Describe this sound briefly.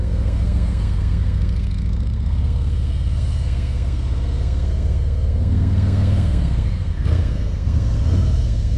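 Harley-Davidson Ultra Limited's V-twin engine running at low speed as the touring motorcycle circles slowly.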